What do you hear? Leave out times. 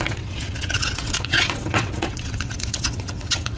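Utility-knife blade carving into a bar of soap: repeated short scraping and crackling strokes as flakes and shavings come off.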